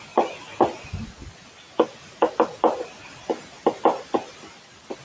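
A pen stylus tapping and clicking against a tablet screen during handwriting: about a dozen light, sharp taps at an irregular pace.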